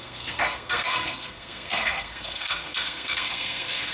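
Metal utensils clinking and scraping against a stainless steel roasting pan and its rack as a roast duck is turned over, several sharp clinks in the first three seconds. A steady hiss builds near the end.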